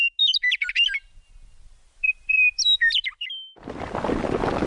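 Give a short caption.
A scythe swishing through dry grass stalks several times in a row, each stroke a short swish.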